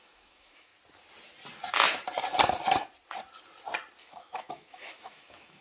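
Soft knocks, clatter and light taps of handling, loudest about one and a half to two and a half seconds in, then a few scattered light taps.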